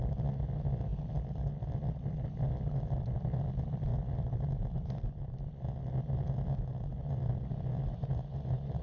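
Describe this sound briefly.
Steady wind rumble and road noise on a bicycle-mounted action camera's microphone as a road bike rolls along the asphalt.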